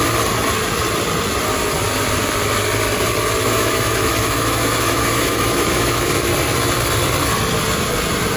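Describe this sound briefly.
Mini bike's small engine running hard at road speed, with wind rushing over the microphone.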